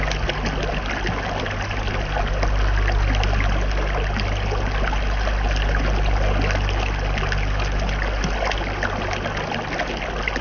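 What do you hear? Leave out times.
Water running and trickling steadily, with many small splashes.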